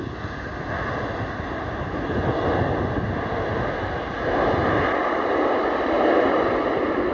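Boeing 777-300ER's twin GE90 turbofan engines running as the airliner rolls along the runway after landing: a steady jet whine over a loud rushing noise. The sound swells about four and a half seconds in.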